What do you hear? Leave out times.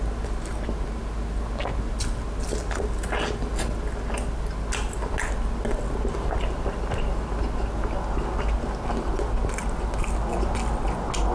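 Close-up biting and chewing of crispy soy-garlic fried chicken: sharp crunches at irregular intervals over steady chewing.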